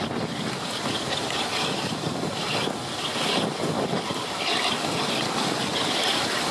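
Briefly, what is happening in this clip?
A dogsled on the move, its runners hissing and scraping over packed snow in a steady rush.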